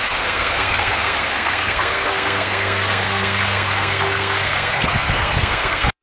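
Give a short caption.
Small waterfall pouring over limestone ledges and running through a shallow rocky creek: a steady rushing splash of water.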